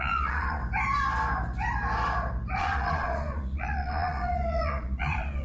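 Recorded animal calls played back to a dog: a string of about six wavering cries, the last one sliding down in pitch.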